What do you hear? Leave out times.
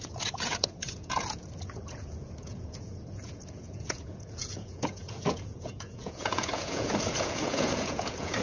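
Steel brick trowel scraping and tapping in wet mortar, scooped from a bucket and spread on a brick course, as a run of irregular short clicks and scrapes.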